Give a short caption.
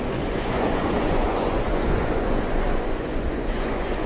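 Ocean surf breaking and washing up the beach, with wind buffeting the microphone as a low, steady rumble.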